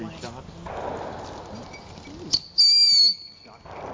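Ground fountain firework lit and spraying sparks with a hiss, then a sharp pop about two and a half seconds in and a loud, steady shrill whistle lasting about half a second.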